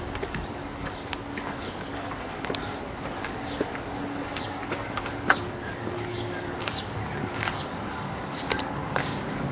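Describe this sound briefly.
Outdoor ambience of small birds chirping in short, scattered calls over a low background hum.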